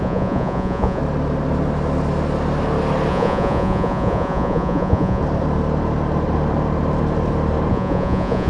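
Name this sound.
scooter engine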